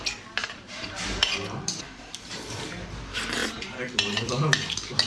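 Metal spoon and fork clinking and scraping against ceramic bowls as jjajangmyeon noodles are stirred and eaten, in many short sharp clicks, with voices in the middle.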